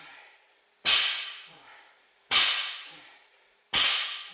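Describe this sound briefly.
A 60 kg barbell loaded with rubber bumper plates is set down on a rubber floor mat, rep after rep of deadlifts.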